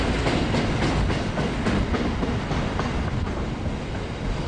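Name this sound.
train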